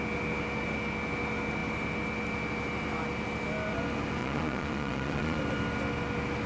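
Steady machine drone from fire service equipment running at the fire scene: an even, loud noise with a few held tones and no change in pace.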